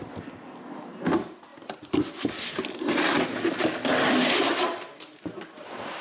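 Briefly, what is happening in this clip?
Shrink-wrapped cardboard hobby boxes being pulled out of a cardboard shipping case and set down on a table: irregular rustling and scraping with several sharp knocks.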